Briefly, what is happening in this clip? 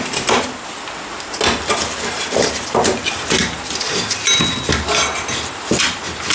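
Irregular metallic clinks, knocks and scrapes as a PC power supply's circuit board, with its aluminium heatsinks, is worked loose and lifted out of its sheet-steel case.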